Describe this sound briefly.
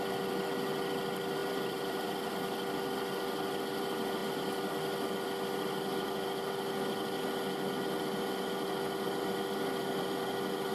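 Metal lathe running steadily, its motor and gearing holding several steady tones, as a turning tool cuts down a cast scrap bar and throws off chips.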